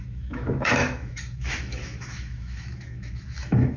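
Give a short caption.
Handling noises: a few short rustles and knocks.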